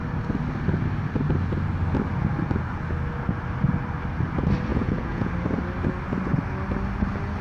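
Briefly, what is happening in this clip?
Distant consumer fireworks popping and banging at irregular intervals over a steady background noise.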